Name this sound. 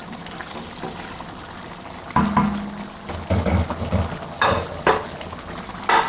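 boiling curry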